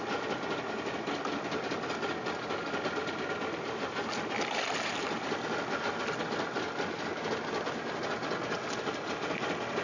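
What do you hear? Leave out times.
A hooked toman (giant snakehead) splashing at the water's surface several times as it is fought to the side of a small boat, over a steady mechanical running sound.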